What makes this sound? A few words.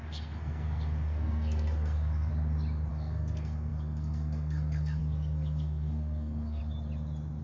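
songbird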